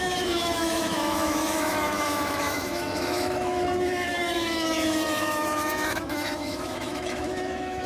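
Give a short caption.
MotoGP racing motorcycle engines running at high revs on the circuit, a continuous whine that slowly rises and falls in pitch as the bikes accelerate and pass.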